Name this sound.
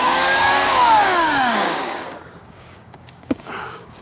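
chainsaw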